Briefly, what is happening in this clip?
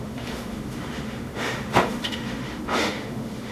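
Hard breathing after a heavy set of barbell back squats.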